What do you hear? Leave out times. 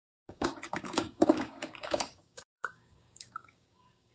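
Close rustling and crackling right at the microphone: a few single clicks.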